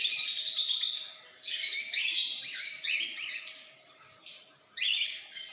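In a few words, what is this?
cockatiel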